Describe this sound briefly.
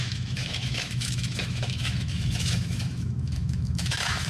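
Kitchen scissors snipping gelatin sheets into small pieces, in repeated bursts of crisp cuts with short pauses between. A steady low hum runs underneath.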